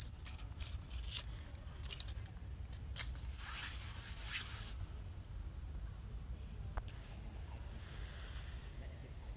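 Insects singing in one steady high-pitched drone, with scattered soft rustles and clicks over the first half.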